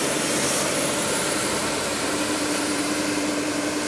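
JCB JS205 excavator's diesel engine running steadily, heard close to its engine cover, with a steady low hum over the engine noise.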